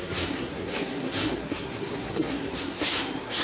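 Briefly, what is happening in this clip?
Shuffling footsteps and the rustle of clothes and a school bag as people walk.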